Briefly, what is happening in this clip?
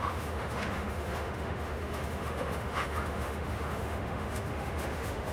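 A German Shepherd and a black puppy play-fighting, with short dog noises now and then.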